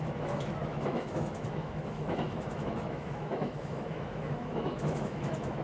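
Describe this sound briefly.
JR 701 series electric train running along the line, heard from inside the rear cab: a steady low hum and running noise with the wheels clicking over the rail joints.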